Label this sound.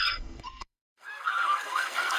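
goose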